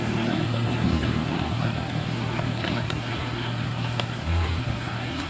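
Steady low mechanical hum with scattered faint clicks.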